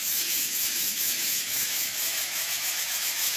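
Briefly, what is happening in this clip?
Hand sanding of a cement-plastered wall with a hand-held block, scrubbed back and forth in quick strokes to smooth off its uneven surface.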